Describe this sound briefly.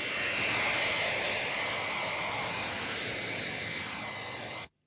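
Jet engine sound for a jet transport aircraft in flight.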